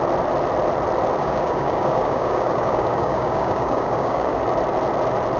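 Steady engine and tyre noise inside a car's cabin while it cruises along a motorway.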